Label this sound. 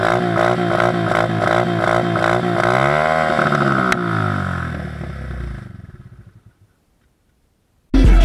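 motorcycle engine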